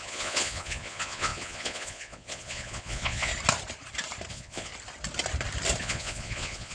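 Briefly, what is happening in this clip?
Steel plate armor clanking and clattering as armored fighters grapple and strike each other in a group melee: a dense, irregular run of sharp metallic clinks and knocks.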